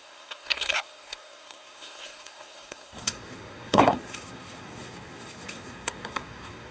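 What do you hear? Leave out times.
Hands handling small parts and pliers on an RC truck's shock mount: scattered light clicks and rustles.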